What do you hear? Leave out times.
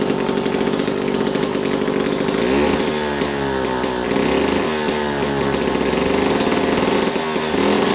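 Early Tecumseh small two-stroke engine running on the bench, just after catching on the pull rope, its speed rising and falling several times.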